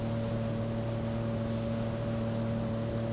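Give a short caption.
Jet ski engine running steadily at cruising speed, with water rushing past the hull.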